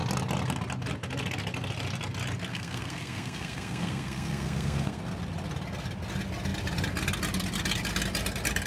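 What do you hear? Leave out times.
Ford 427 V8 engines of 1963 Ford Galaxie 500 race cars running, mostly at a steady idle with throttle blips.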